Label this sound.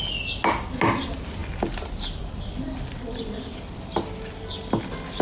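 wooden spoon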